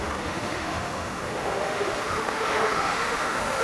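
Steady whir of an HO-scale IHC Premier dual-motor GG-1 electric locomotive model running along the track, growing a little louder toward the end as a thin whine comes in about halfway through.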